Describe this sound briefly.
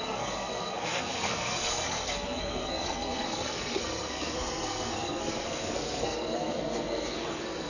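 Vacuum cleaner running steadily with a high motor whine as its hose and crevice nozzle suck up debris from the floor.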